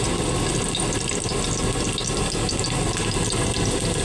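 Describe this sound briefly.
Chopped garlic frying in cooking oil in a nonstick pan.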